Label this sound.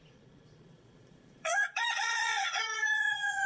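rooster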